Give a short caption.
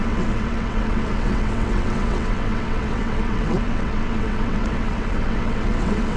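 Dacia Solenza car engine running at a steady, unchanging speed.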